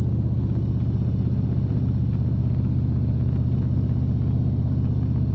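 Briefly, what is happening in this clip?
Touring motorcycle engine running steadily at a constant cruising speed, heard from the rider's seat, with wind and road noise.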